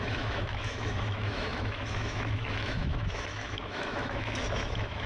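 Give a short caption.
Wind buffeting a GoPro action camera's microphone: a continuous rumbling rush.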